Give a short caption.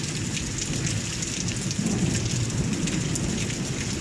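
Steady rain hiss.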